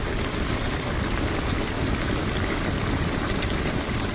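Pork fat pieces bubbling and sizzling in a cast-iron cauldron over a wood fire as the fat renders out into lard, a steady seething with a few sharp pops scattered through.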